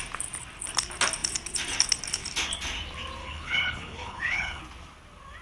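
A kitten mewing faintly: three short, high mews that rise and fall, in the second half, after a scatter of light clicks and taps.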